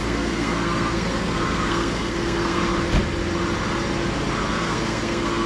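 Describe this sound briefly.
Engine of a self-propelled boat hoist running steadily as it carries a sailboat across the yard.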